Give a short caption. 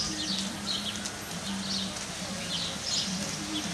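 Small birds chirping over and over, short high calls running all the way through, over a steady low hum.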